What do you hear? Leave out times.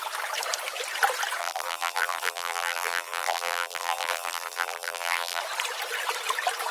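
Water pouring steadily from a hollow log spout into a pond, a continuous splashing and trickling.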